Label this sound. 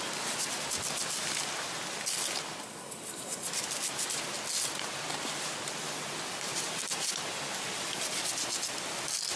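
knife cutting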